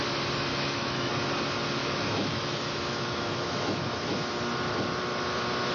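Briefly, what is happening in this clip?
Motorboat and wave runner engines running steadily at high speed, a continuous even drone with no pauses.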